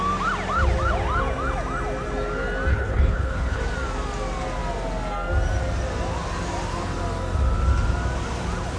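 Emergency-vehicle sirens: a fast yelp just after the start, then slow rising and falling wails that overlap one another, over a low rumble.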